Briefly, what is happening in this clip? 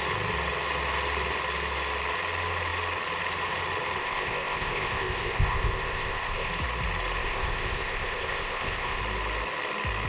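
Four-cylinder V-type model Stirling engine running steadily, its pistons and crank making a fast, even mechanical whirr.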